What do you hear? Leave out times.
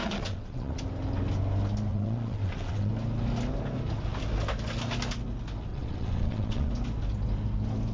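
A 2004 Subaru Impreza WRX STI's turbocharged flat-four engine, heard from inside the cabin at rallycross pace. It revs up and drops back again and again through the gears and corners over a heavy low rumble of road and tyre noise.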